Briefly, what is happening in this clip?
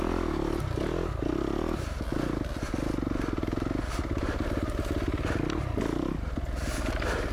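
Yamaha YZ250F dirt bike's single-cylinder four-stroke engine running at low to middling revs, the revs rising and falling with the throttle, picked up by a microphone inside the rider's helmet. A few sharp knocks come through as the bike rides over the ground.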